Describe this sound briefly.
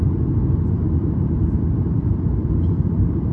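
Steady cabin roar inside a Boeing 737 MAX 8 in flight: airflow and the CFM LEAP-1B engines heard from a window seat, a deep, even rumble.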